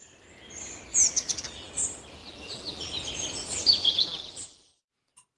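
Birdsong: several birds chirping and calling over a soft outdoor background, fading in and stopping about four and a half seconds in.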